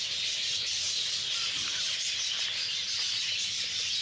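Steady background chorus of birds chirping, a dense unbroken chatter.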